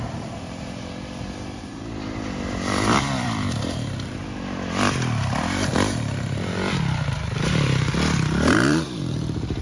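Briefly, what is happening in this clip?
Dirt bike engines revving and accelerating, the pitch climbing and dropping again and again through the gears.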